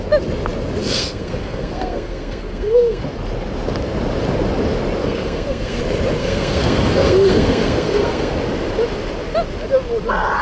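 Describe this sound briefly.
Shallow surf washing up over the sand in a steady hiss.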